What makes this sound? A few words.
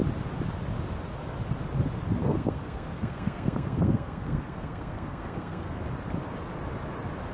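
wind noise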